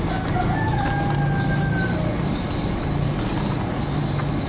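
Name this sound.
rooster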